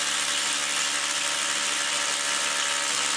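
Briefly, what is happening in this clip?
Rotary hammer drilling a hole into a concrete floor with a masonry bit that has gone out of true: a steady motor whine over a harsh hiss.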